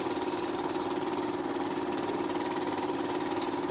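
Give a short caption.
Film projector motor running with a steady whirring hum and hiss, unchanging throughout.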